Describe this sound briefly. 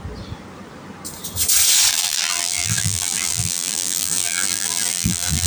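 Pieces of rui (rohu) fish going into hot mustard oil in a kadai.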